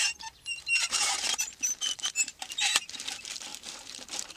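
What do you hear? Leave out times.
Baking paper crinkling and rustling in three long bursts as a freshly baked loaf wrapped in it is handled and lifted out of a mess tin.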